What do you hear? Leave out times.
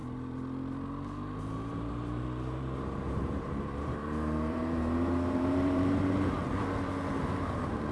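BMW R1200GS boxer-twin engine accelerating through the gears, its pitch climbing in steps.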